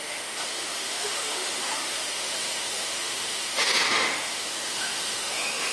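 NGG16 Garratt steam locomotive standing at idle with a steady hiss of steam, and a louder, short surge of steam about four seconds in.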